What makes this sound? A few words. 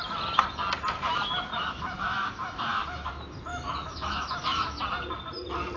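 goose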